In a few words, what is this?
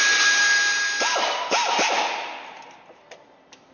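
air ratchet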